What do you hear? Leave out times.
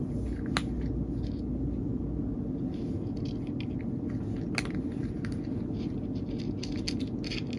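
A cat crunching dry kibble, scattered crisp bites and chews over a steady low background hum.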